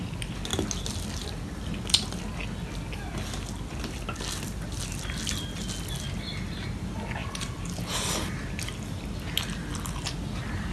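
Chewing and wet mouth smacks of a man eating rice and curry by hand, with soft squelches of fingers kneading rice against a steel plate. Scattered small clicks over a steady low hum, one sharper tick about two seconds in.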